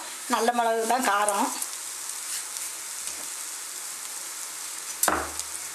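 A brief spoken phrase, then a steady sizzle from a pan of green gram frying in oil. A single sharp knock about five seconds in.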